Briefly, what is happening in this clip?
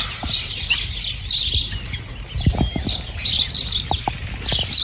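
A flock of small birds, European starlings among them, chirping and chattering from overhead wires: many short, overlapping high calls and whistles with scattered clicks, over a faint low rumble.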